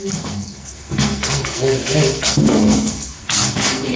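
A man's voice talking, with a sharp smack near the end.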